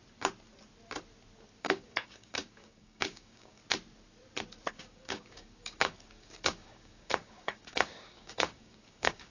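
Stack of trading cards in clear rigid plastic holders being shuffled by hand. The hard plastic cases click against each other in a series of sharp, irregular clicks, about two a second.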